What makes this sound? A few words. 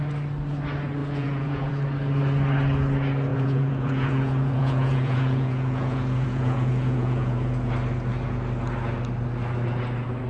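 car door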